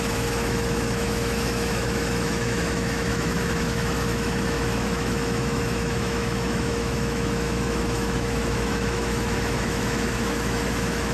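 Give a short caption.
Steady mechanical hum with a constant mid-pitched tone over a low rumble, as of machinery running.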